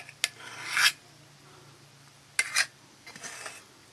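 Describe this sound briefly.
Knife blade scraping against an enamel plate as it slices through soft boiled sweet potato: several short, faint rasping scrapes spaced irregularly.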